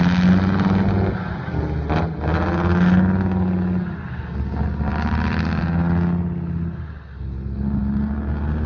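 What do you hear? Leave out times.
Heavy truck's diesel engine with a straight-pipe exhaust, loud and revved hard.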